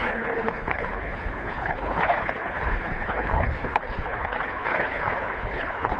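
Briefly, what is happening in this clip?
Wind rushing over the microphone of an action camera worn by a skating hockey player, with the hiss of skate blades on the ice.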